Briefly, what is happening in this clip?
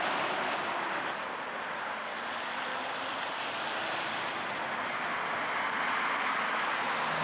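Semi-truck diesel engines and heavy highway traffic going by close at hand, with steady tyre and road noise.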